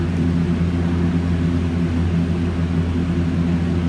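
Steady low hum of a running appliance, an unchanging drone with a few fixed low tones.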